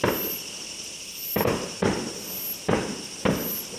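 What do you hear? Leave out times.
Fireworks shells bursting one after another.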